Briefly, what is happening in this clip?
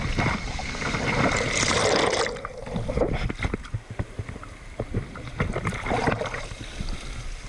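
Shallow surf washing and splashing around an action camera held at the waterline, over a constant low rumble of water buffeting the housing.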